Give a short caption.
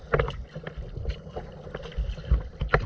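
Choppy water slapping and lapping against a moving kayak's hull, with irregular sharp splashes over a steady low rumble of water.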